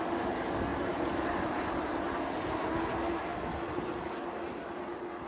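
Race trucks running on the oval: a loud, steady drone of several engines at speed, easing off a little near the end.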